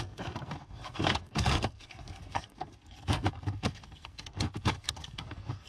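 Plastic relays being handled and pushed into their sockets on a Volkswagen Golf Mk5's central electrics module: a run of irregular plastic clicks and rattles, loudest about a second in.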